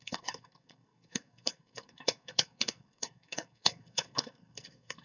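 Tarot cards being shuffled and handled by hand: a quiet, irregular run of soft card clicks and taps, about three to four a second.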